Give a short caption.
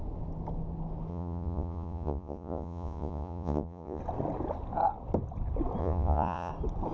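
A plastic sit-on-top kayak being paddled: water sloshing and splashing around the paddle blades and hull, with a few sharp knocks.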